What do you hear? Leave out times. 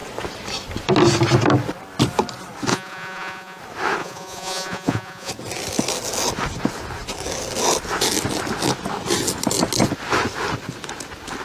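Food-preparation handling sounds.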